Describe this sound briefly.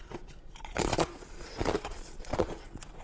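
Close-miked biting and chewing of frozen yellow ice discs: a dense run of sharp crunches and crackles.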